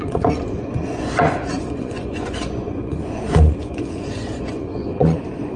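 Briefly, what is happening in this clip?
A kitchen knife cutting food on a wooden cutting board.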